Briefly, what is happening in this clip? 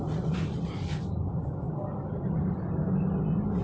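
A steady low rumble.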